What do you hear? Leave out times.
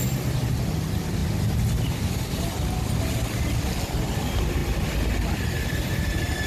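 Road traffic on a wet city street: cars driving past in a steady low rumble of engines and tyre noise.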